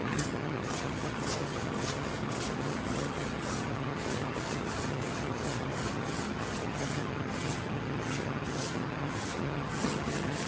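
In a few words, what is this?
paintbrush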